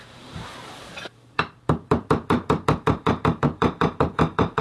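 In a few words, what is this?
hammer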